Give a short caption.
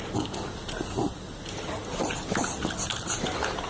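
A dog eating strands of cooked zucchini from a hand.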